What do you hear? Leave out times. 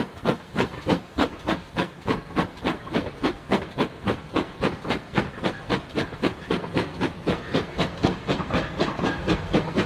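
Steam locomotive working hard.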